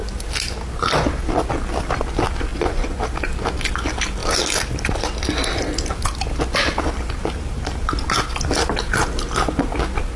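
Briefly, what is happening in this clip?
A person biting into, sucking on and chewing marinated raw shrimp, close to a clip-on microphone: wet crunches, sucks and smacks coming at irregular intervals.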